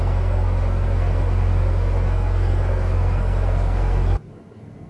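Narrowboat's engine running steadily under way, a heavy low rumble with water and wind noise over it, cutting off abruptly about four seconds in.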